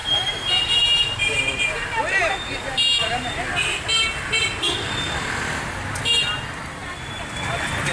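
Vehicle horns toot several times in short blasts in busy street traffic, over a steady traffic rumble and background voices.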